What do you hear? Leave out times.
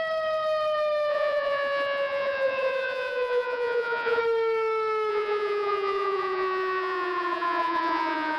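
Emergency vehicle siren, loud.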